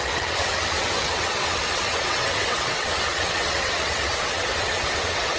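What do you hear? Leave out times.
Model railway train running on the layout: a steady motor hum and hiss.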